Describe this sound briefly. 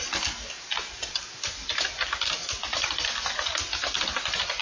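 Computer keyboard typing in runs of rapid keystrokes with short pauses between them.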